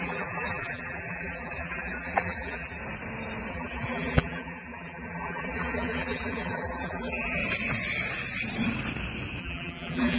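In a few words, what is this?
clothing rustle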